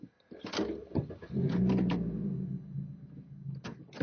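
Car sounds: a few sharp clicks and knocks of a door and its mechanism, then a car's motor humming steadily for about two seconds before fading.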